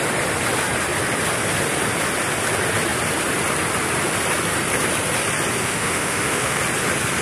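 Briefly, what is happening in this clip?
Fast-flowing floodwater rushing and churning in white-water rapids, a steady, unbroken noise of water.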